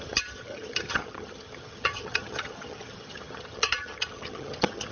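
Metal ladle scraping and clinking against the side of a metal cooking pot as chicken pieces are stirred, with a soft sizzle of frying underneath. The clinks come irregularly, about seven of them, a couple ringing briefly.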